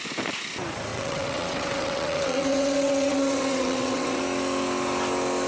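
A steady machine hum with several held tones, starting about half a second in and settling at a constant pitch: fuel being pumped through a hose from a support truck's tank into a Land Rover Discovery Sport.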